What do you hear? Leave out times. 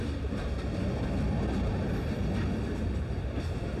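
Union Pacific mixed freight cars rolling past close by: the steady rumble of steel wheels on the rails, with no let-up.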